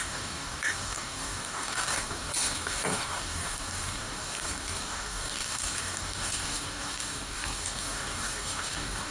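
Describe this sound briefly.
Extra-long latex gloves being handled.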